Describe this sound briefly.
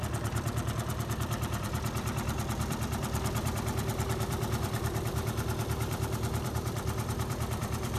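Nissan four-cylinder two-stroke diesel with a blower idling steadily.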